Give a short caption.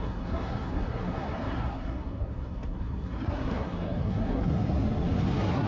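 Waves washing onto a sand beach: two swells of surf.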